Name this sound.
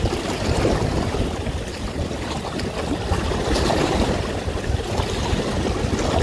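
sea waves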